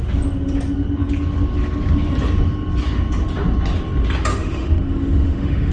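MBTA Green Line Type 9 light-rail car running between stations, heard from inside the car: a steady low rumble with a constant hum over it, and a few sharp knocks and rattles, the clearest a little under four and a half seconds in.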